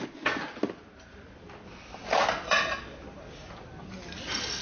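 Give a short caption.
A shoe box handled at a shop counter: knocks and rustling with a short high beep.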